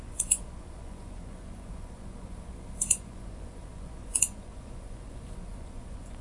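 Computer mouse clicking three times, the first and last as quick pairs of clicks, over a faint low background hum.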